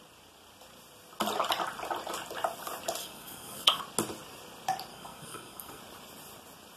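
Paintbrush swished and rinsed in a jar of water, starting about a second in, with a few sharp taps of the brush against the jar around three and a half and four and a half seconds in.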